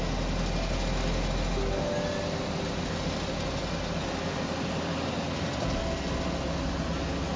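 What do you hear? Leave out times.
Vögele Super 1800-3 tracked asphalt paver running steadily while laying asphalt, its diesel engine giving a loud, continuous rumble.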